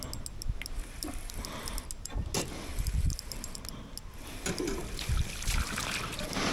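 Fishing reel being wound in as a redfin perch is played to the boat: a scatter of faint ticks and clicks, a few dull knocks around the middle, and a short rush of noise near the end.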